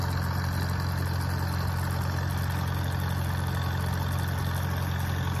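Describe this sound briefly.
1950 Farmall M tractor's four-cylinder engine running steadily at an even speed while the tractor drives, heard from the driver's seat close to the upright exhaust stack.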